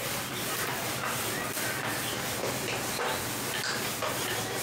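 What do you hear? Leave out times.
Marker writing being wiped off a whiteboard by hand, faint short rubbing strokes and squeaks at an uneven pace.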